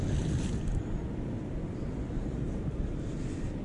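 Wind buffeting the microphone, a steady low rumble, with the splash of a heavy 2,600 lb double-sided fishing magnet hitting the water in the first second.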